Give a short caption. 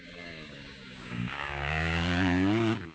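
Motocross bike engine revving up and falling off again and again.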